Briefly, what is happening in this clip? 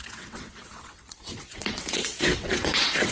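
Hands squeezing, stretching and poking a large lump of clay slime studded with floam beads.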